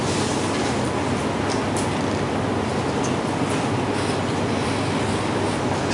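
Steady background room noise with a low rumble and no speech, such as air conditioning or ventilation in a lecture room.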